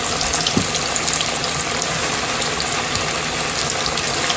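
Breaded chicken nuggets deep-frying in oil on low heat: a steady sizzle with small scattered crackles and pops.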